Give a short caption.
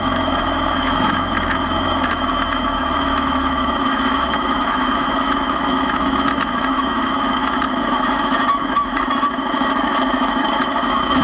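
ATV engine running steadily at low trail speed.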